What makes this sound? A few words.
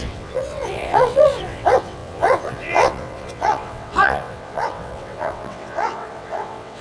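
dog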